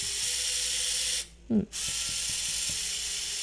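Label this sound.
gearmotor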